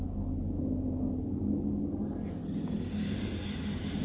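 A steady low electrical hum, with a long breath out starting a little past halfway.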